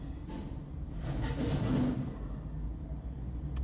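Street traffic heard from inside a parked car's cabin: a passing vehicle's noise swells and fades around the middle, over a steady low rumble.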